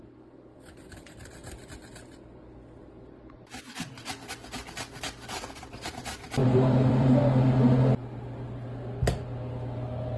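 Vegetables rubbed over a metal hand grater: two runs of rapid, rhythmic rasping strokes, the second louder. Then a loud steady hum for about a second and a half and a single sharp click.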